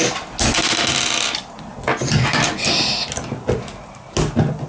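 Hard plastic K'nex pieces clicking and rattling as they are handled and snapped onto a model: a quick run of clicks about half a second in, then scattered single clicks.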